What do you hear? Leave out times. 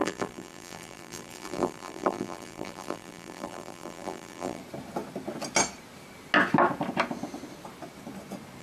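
Screwdriver taking out the small screws of the steel bar that ties a rack of four Keihin CV carburettors together: scattered metallic clicks, scrapes and light clinks, with a couple of louder metal clinks later on.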